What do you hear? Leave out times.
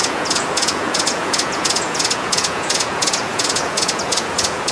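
Hummingbird calling.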